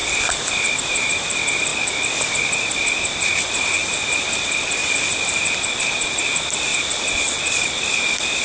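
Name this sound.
insects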